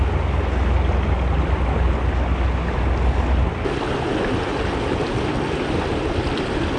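River water rushing steadily. A low rumble sits under it for the first half and stops abruptly about halfway through.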